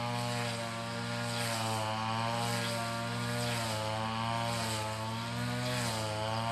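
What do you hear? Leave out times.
Small engine of a grass-mowing machine running.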